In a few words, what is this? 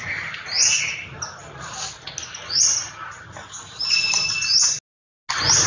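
bird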